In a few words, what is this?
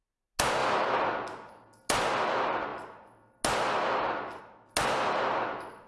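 pistol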